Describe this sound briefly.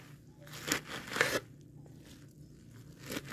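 Kitchen knife chopping through a pile of wilted spinach leaves and stalks: a few quick runs of short, moist crunching cuts with pauses between them.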